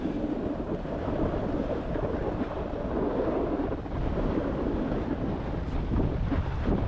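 Wind rushing over the camera's microphone during a snowboard run, mixed with the hiss of the board sliding on snow.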